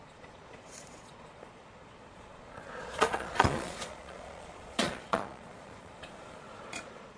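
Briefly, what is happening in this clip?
Light clicks and knocks from handling a soldering iron and fine wires held in a helping-hands clip.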